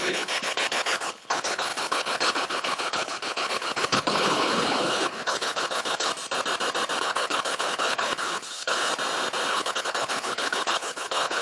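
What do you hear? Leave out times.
Ghost box (spirit box) sweeping through radio stations, played through a Bluetooth speaker.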